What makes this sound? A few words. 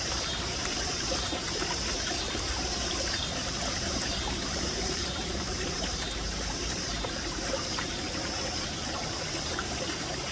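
waterfall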